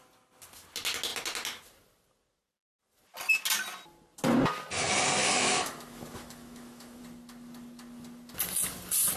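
A quick run of about eight clicks, then a knock and a brief hiss, then a toaster oven humming steadily while it heats the knife blade for tempering. Near the end come two or three short loud sprays of foam from an aerosol can onto the steel blade.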